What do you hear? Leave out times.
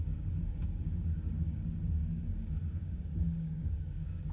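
Car being driven, heard from inside the cabin.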